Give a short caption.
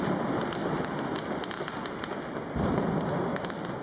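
Dense, unbroken barrage of firecrackers and fireworks going off in the streets: a constant din of many distant bangs with frequent sharper, closer cracks throughout.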